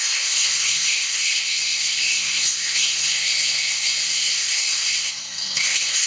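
Cordless angle grinder with a thin cutting disc grinding down a bracket, a continuous high grinding noise that breaks off for about half a second just after five seconds in, then starts again. The cutting disc is being used for grinding, which the user warns against.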